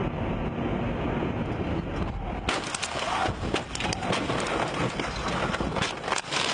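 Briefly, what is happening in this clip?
Steady road and engine noise of a moving car, heard from inside.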